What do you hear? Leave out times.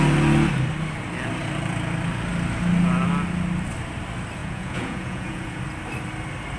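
Background road traffic.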